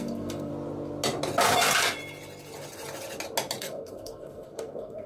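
Raw eggs being beaten in a bowl with a metal utensil: irregular scraping and clinking of metal against the bowl, loudest in a quick burst of scraping about one and a half seconds in, then lighter taps.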